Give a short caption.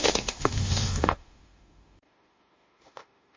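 A car tyre crushing brittle plastic and candy.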